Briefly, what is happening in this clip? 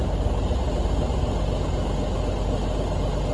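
Mitsubishi Fuso Aerostar bus idling.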